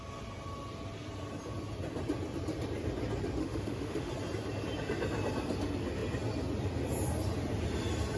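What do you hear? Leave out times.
Freight train of double-stacked intermodal well cars rolling past.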